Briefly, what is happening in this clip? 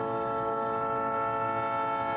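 Diesel locomotive's multi-chime air horn sounding three blasts.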